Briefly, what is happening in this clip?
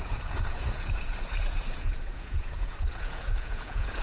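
Small waves washing and lapping against shoreline rocks.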